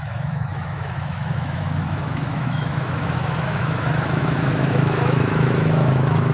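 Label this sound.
vehicle engine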